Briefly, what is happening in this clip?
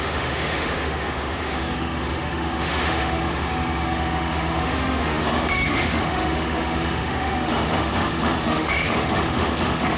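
Komatsu hydraulic excavator's diesel engine running steadily.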